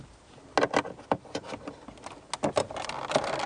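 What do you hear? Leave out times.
A screwdriver probing down a hole in a car dashboard to release the metal clip holding the head unit.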